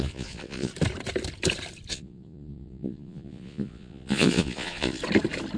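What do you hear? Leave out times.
Water sloshing and splashing against a plastic kayak hull, with many small knocks and clicks over a steady low rumble.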